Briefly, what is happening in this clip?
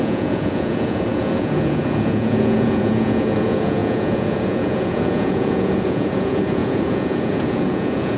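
Steady, loud vehicle noise in motion, a constant rumble with faint tones that shift now and then.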